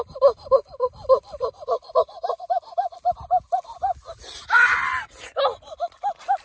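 A man's rapid, rhythmic wordless vocalising, short 'ah-ah-ah' syllables about five a second, creeping slowly up in pitch, with a short rustle or splash about four and a half seconds in.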